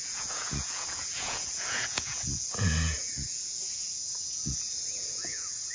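Steady high-pitched insect chorus, with a few dull knocks, a brief louder low sound about two and a half seconds in, and several short chirps in the last couple of seconds.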